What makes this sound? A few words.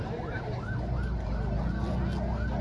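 siren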